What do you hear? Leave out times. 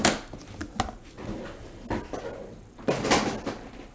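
Clicks and knocks of a hard-shell trading-card briefcase being handled, several sharp knocks spread through.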